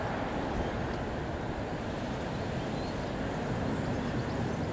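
Steady low outdoor background rumble, with faint high bird chirps now and then.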